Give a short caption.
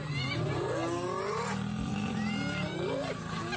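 A clash between a spotted hyena clan and lions.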